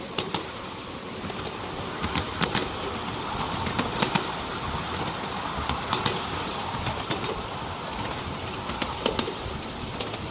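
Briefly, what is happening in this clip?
A 7¼-inch gauge miniature train rolling along its track: a steady rumble and rattle.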